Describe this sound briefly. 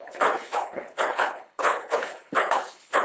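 Table tennis ball in a long rally, struck by the bats and bouncing on the table.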